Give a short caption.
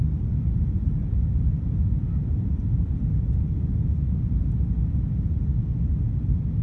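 Steady low rumble of an Airbus A320's IAE V2500 engines and airflow inside the cabin during descent, with the spoilers raised as speed brakes.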